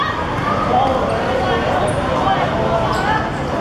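Youngsters' voices shouting and calling out during a youth football game, several at once, with occasional thuds of the ball being kicked on a hard court.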